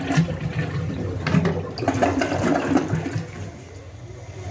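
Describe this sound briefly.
Toilet flushing.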